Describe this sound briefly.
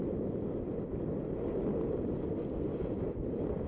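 Wind buffeting the microphone of a camera moving fast down a ski slope: a loud, unsteady low rumble.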